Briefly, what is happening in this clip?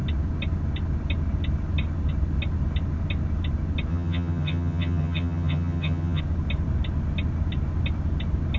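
Volvo FH 500 truck's 13-litre straight-six diesel engine running at steady low revs, heard from inside the cab.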